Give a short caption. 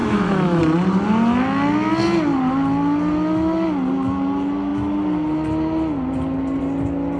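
A tuned Skoda Octavia 1.8 TSI's engine launches hard off the drag-strip line and accelerates away. Its pitch climbs and falls back at each of several quick upshifts, the shifts spacing out as the car pulls down the strip.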